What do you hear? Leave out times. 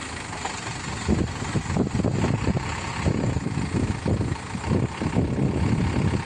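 A small log-grapple excavator's engine runs steadily.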